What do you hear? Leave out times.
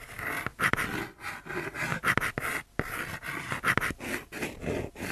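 Chalk writing on a hard surface: a quick series of short scratching strokes with small taps between them, one character after another.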